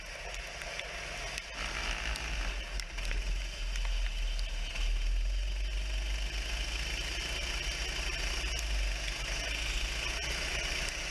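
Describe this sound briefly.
Racing kart engine heard from an onboard camera while lapping a wet track, its loudness rising and falling with the throttle.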